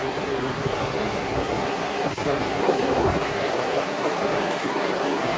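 Steady hubbub of a busy classroom: a blurred murmur of many children's voices and handling noise, with one sharp tap about two seconds in.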